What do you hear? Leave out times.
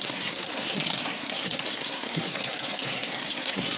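Rain mixed with hail hissing and pattering on the car's roof and windscreen, heard from inside the car.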